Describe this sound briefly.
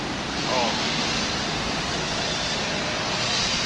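Steady rushing wind noise on the ride-mounted camera's microphone as the slingshot capsule is lowered back down.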